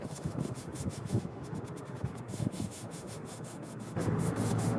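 Paintbrush bristles scratching and swishing across a dresser's wooden skirting as paint is brushed on, in uneven strokes. A steadier background noise comes up about four seconds in.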